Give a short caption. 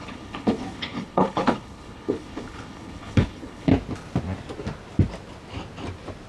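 Irregular knocks and clacks of a laptop and a thin wooden strip being handled and set against a wooden wall mount.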